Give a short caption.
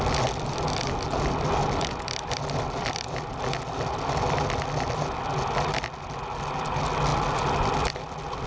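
Steady wind rushing over a bike-mounted camera's microphone while riding at racing speed in a pack of road bicycles, with the tyres running on tarmac.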